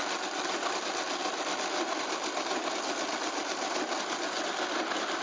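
1956 Friden STW-10 electric mechanical calculator running a long multiplication: a rapid, even clatter of its motor-driven mechanism as it keeps adding, column by column, by repeated addition.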